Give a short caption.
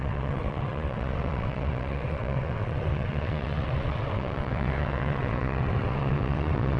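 Airbus A320 jet engines on an arrival approach, a steady rushing drone that grows gradually louder as the airliner comes closer.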